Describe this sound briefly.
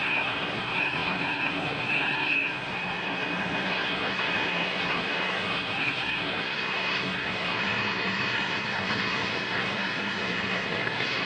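Boeing C-32A (military Boeing 757-200) jet engines at takeoff power during the takeoff roll: a loud, steady jet noise with a low drone.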